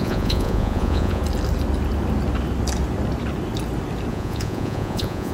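A person chewing a mouthful of noodles, faint, with scattered small mouth clicks.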